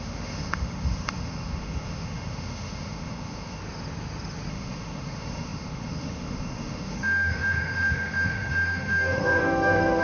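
Insects trill quietly until, about seven seconds in, a level-crossing warning bell starts ringing steadily. About two seconds later a train horn sounds one long blast, and a low rumble from the approaching train builds near the end.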